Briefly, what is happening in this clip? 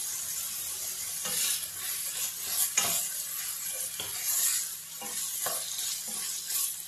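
Chicken strips and sliced onion sizzling in a nonstick frying pan, a steady hiss.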